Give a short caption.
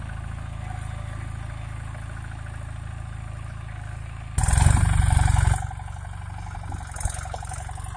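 Captain 250 DI compact tractor's diesel engine running steadily as it pulls a tined cultivator through ploughed soil, fading slowly as the tractor moves away.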